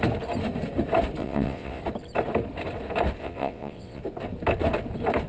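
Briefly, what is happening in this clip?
Irregular knocks and thumps on a fishing boat's bow, with indistinct men's voices in the background.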